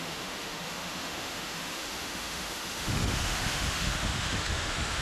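Water of the Momo-o Waterfall, a 23 m fall, pouring down a rock face and splashing below: a steady rush that grows louder about two and a half seconds in.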